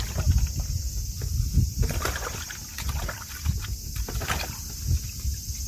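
Water splashing and sloshing in a plastic bucket as a wet-sanding pad is rinsed, in short irregular strokes, over a low rumble on the microphone.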